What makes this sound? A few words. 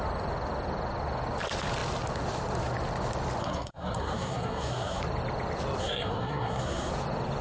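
fishing rod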